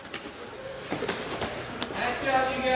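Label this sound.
shout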